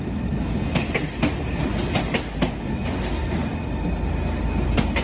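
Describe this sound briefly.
Maroon-and-cream Pullman-style passenger coaches rolling slowly past, wheels clicking irregularly over rail joints with thin, high flange squeals.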